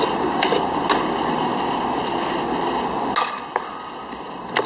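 Several sharp, short clicks or knocks at irregular intervals over a steady background hiss, the loudest about three and a half seconds in.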